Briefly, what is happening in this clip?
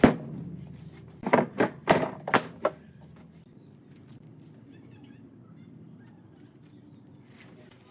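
A series of sharp knocks.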